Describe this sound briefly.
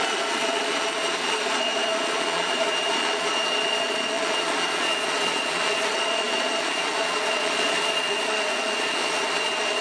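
Rothenberger Supertronic electric pipe threading machine running under load as its die head cuts a thread on a steel pipe, a steady motor whine.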